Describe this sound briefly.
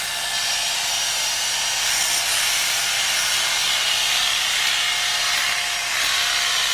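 Corded electric hair clippers running steadily while shearing long hair close to the scalp at the back of the head.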